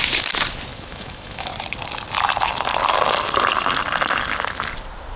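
Hot water poured from a camp pot into a mug to make tea, the pour running for about two seconds from midway. A sharp clink comes a little before it, about half a second in.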